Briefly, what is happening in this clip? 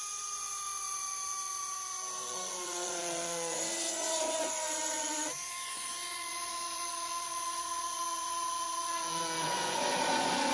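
Cordless Dremel rotary tool grinding away a section of a plastic light-ring housing. The high motor whine sags in pitch as the bit bites and springs back up when it is eased off, a few times over.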